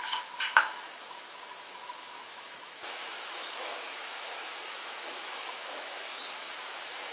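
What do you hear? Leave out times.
Glass microscope slides clicking and clinking against each other and their plastic slide box as they are handled.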